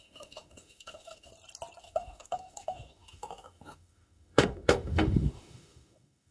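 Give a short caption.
Still cider glugging out of a glass bottle into a glass, with the pitch of the pour shifting as the glass fills.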